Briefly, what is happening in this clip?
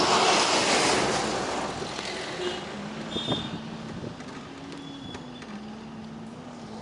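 Moving vehicle heard from inside the cabin.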